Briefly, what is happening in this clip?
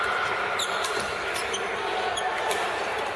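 Badminton rally: several sharp clicks of rackets striking the shuttlecock and short squeaks of shoes on the court floor, over the steady din of a busy hall.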